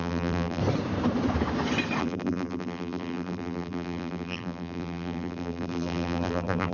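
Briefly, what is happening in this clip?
Double-stack intermodal freight train of container-laden well cars rolling past: a steady rumble of steel wheels on rail.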